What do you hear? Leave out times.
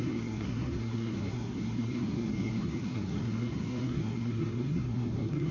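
Boeing 777-300ER's GE90-115B jet engines heard from inside the cabin: a steady low rumble while the airliner taxis onto the runway.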